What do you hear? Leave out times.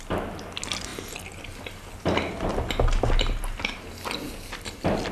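Close-miked chewing and wet mouth sounds of a man eating stuffed kulcha bread, with small irregular clicks.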